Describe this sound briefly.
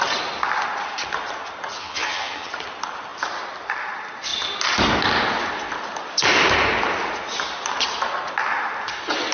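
Celluloid-type table tennis ball clicking off rubber bats and the table in one long rally between an attacker and a chopping defender, a string of sharp pings at an uneven pace.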